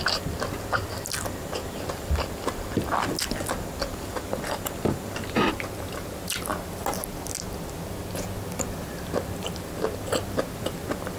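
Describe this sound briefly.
Close-miked chewing of a mouthful of rice and side dishes eaten by hand, with many short, sharp, wet mouth clicks scattered irregularly.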